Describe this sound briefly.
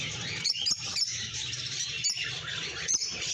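A flock of caged lutino peach-faced lovebirds chattering: a steady, dense stream of short high chirps from many birds at once.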